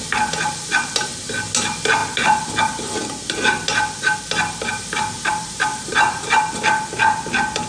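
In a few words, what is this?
stirring pot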